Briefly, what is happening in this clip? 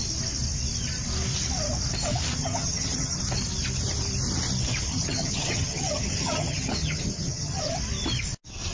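Farm poultry calling.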